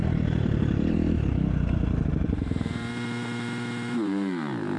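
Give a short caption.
KTM motocross bike engine.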